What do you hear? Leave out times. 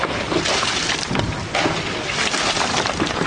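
Steel shovels scraping and chopping through wet, gravelly concrete, spreading it over steel rebar mesh in a run of irregular gritty scrapes.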